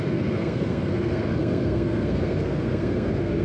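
Steady low road and engine rumble heard inside a 2010 Ford Focus cruising at highway speed, about 100 km/h.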